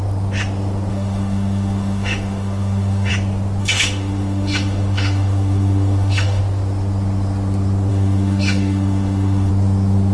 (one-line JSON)
{"title": "Gavassa, Ca Azzarri", "date": "2010-05-01 14:41:00", "description": "WDL, Gavassa, Tenuta Ruozzi, Reggio Emilia, Emilia Romagna, Italy, Aerodrome, plane, noise", "latitude": "44.70", "longitude": "10.71", "altitude": "43", "timezone": "Europe/Rome"}